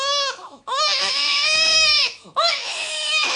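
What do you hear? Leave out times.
A baby crying: four short wails that rise and fall in pitch.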